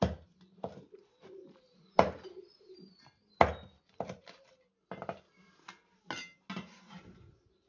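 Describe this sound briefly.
Cleaver chopping grilled meat on a round wooden chopping block: sharp, irregular chops, about a dozen in all, with pauses between them.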